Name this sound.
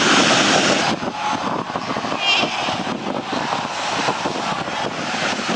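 surf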